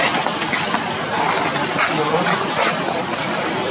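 Insects calling steadily with a thin, high, even tone. Two short sharp clicks stand out, one about two seconds in (the loudest) and another just before three seconds.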